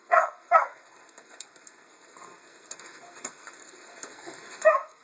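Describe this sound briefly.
English springer spaniel barking at raccoons caught in live traps: sharp barks in quick clusters of two to four.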